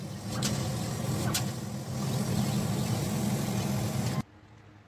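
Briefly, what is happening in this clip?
Laser cutter running as it cuts letters from a wooden sheet: a steady machine hum with hiss, dipping briefly a couple of times.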